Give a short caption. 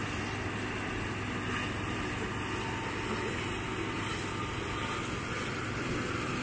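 Massey Ferguson 850 combine harvesting corn: a steady, even drone of the engine and threshing machinery running under load.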